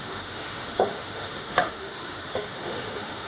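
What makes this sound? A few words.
spoon stirring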